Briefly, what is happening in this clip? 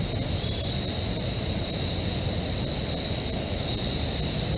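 Steady chorus of crickets and other insects, an even high trill that runs on without pause, over a low rumble.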